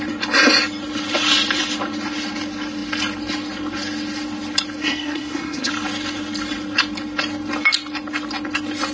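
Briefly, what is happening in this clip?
Close-up eating sounds: chewing, slurping and sucking on mouthfuls of rice and braised pork trotter, with chopsticks clicking and scraping against the bowl. A steady low hum runs underneath.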